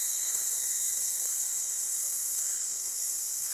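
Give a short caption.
Steady high-pitched chorus of forest insects.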